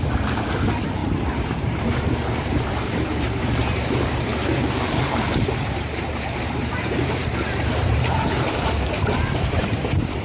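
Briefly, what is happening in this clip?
Pool water splashing as a child swims and kicks.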